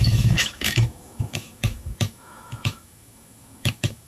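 Handling noise from the camera being repositioned and raised: about eight irregular sharp clicks and taps spread over a few seconds, with a faint rustle at the start.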